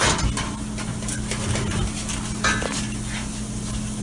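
Cookware and utensils clinking while pasta sauce is handled in the pan: a sharp clink just after the start and another, ringing briefly, a little under three seconds in, with smaller clicks between.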